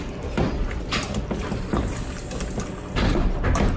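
A spoon stirring pasta in a thick cream cheese sauce in a stainless steel pot, with scattered knocks and scrapes against the pot's side. A quick cluster of them comes a little after three seconds in.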